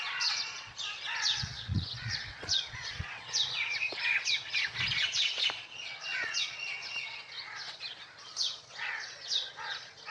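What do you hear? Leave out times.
Many small birds chirping and calling together, a busy chorus of short, quick notes with no pause, and a faint low rumble now and then.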